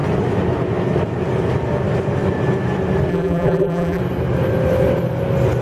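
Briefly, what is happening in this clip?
Cabin noise of a 1998 NovaBus RTS-06 diesel transit bus: a steady engine and road drone.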